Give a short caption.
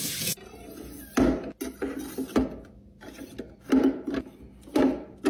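Steel kitchen knives knocking and scraping on a sink's wire grid.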